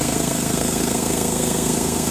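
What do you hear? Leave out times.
Ingersoll Rand 2340L5-V two-stage electric air compressor running steadily under load, with a fast, even pulsing beat from the pump, as it charges its tank toward the 150 psi cutoff.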